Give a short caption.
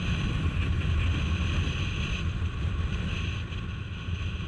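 Suzuki Bandit 1250S inline-four motorcycle running at road speed, its low engine drone mixed with heavy wind noise on the microphone.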